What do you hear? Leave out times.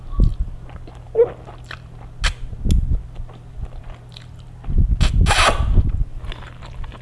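Noodles being slurped and chewed close to the microphone.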